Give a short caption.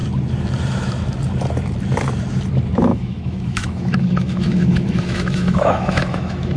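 A freshwater drum being handled in a fishing kayak: scattered knocks and clicks of the fish, pliers and lip grip against the hull and measuring board.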